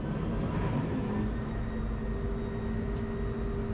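Oshkosh Striker 4x4 crash truck's engine and water pump running steadily, heard from inside the cab while the roof turret sprays at high flow. A steady hum comes in about a second in and holds.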